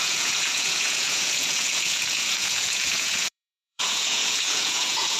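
Heavy downpour of rain and hail as a steady, dense hiss, with water running off the eaves and splashing on concrete. The sound cuts out completely for about half a second a little past halfway, then resumes.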